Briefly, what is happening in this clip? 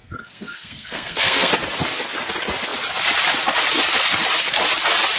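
Water splashing hard as swimmers thrash in a small pool.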